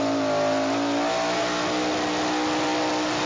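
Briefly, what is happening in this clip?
Modified gas pulling truck's engine running at high revs under full load, dragging a weight-transfer sled.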